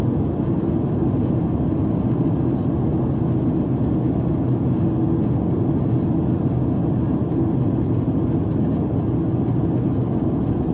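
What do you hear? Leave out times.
Steady in-flight cabin noise inside a Boeing 767-400: the engines and airflow over the fuselage make a constant deep rumble, low in pitch, with no change.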